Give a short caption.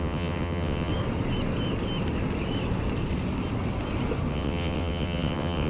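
Steady low rumble of wind and lake water around a small fishing boat, muffled by a waterproof action-camera housing.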